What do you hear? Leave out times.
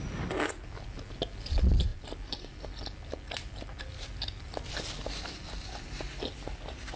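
Close-miked biting and chewing of broth-soaked fried tofu, with many small wet clicks and mouth sounds.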